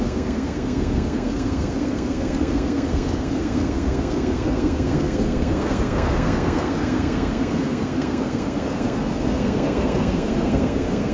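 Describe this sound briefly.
Storm ambience: steady heavy rain with deep rolling thunder, wind and sea waves, swelling and easing.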